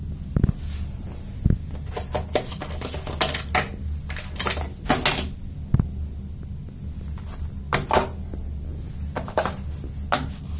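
Scattered light clicks and brief rustles of handling, over a steady low hum.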